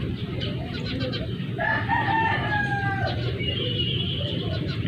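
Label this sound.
rooster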